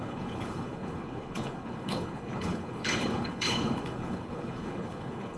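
Close-up chewing and small eating noises, with a few short crisp crackles, twice about two and a half seconds in and once near the end, as a leaf of lettuce is picked up and handled for wrapping.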